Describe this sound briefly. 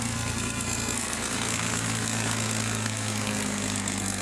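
P-51D Mustang's Packard Merlin V-12 engine running at low power on the ground, a loud steady roar with shifting low tones.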